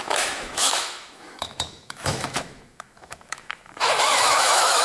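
Several sharp clicks and knocks of a socket and drill being fitted onto a bolt, then about four seconds in an 18-volt DeWalt cordless drill starts up and runs steadily with a wavering whine, driving a rocker-box bolt out of a cylinder head. The drill is weak on its batteries.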